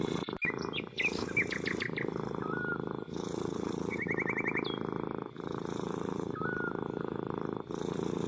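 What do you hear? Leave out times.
A cat purring steadily.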